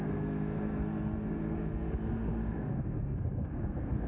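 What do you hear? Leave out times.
Yamaha YZF-R3's 321 cc parallel-twin engine under way.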